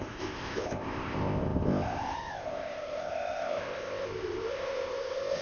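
FPV quadcopter's electric motors whining on the drone's own camera, the pitch rising and falling with the throttle: a sharp climb about one and a half seconds in, then a dip and a slow rise. Before that, wind rumbles on the microphone.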